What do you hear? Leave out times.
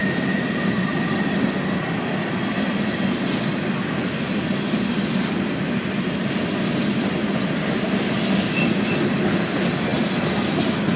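Empty steel coal hopper cars of a freight train rolling past on the rails with a steady rolling noise.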